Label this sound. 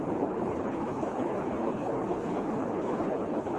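rushing water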